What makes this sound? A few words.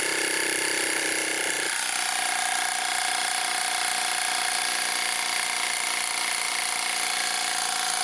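air compressor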